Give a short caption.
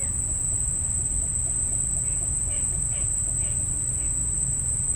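A steady, high-pitched insect drone, unbroken throughout, with a few faint short chirps here and there.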